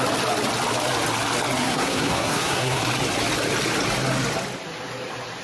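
Water running steadily, dropping off abruptly about four and a half seconds in.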